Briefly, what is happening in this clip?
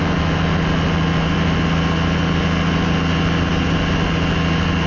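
Kolb Firefly ultralight's engine and propeller running steadily in flight.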